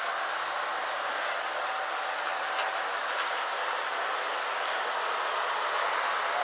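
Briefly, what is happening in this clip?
Insects in the trees making a steady high-pitched buzz, over a constant background hiss.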